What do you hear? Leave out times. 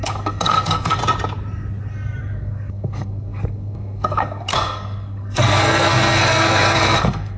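A cluster of clicks and knocks.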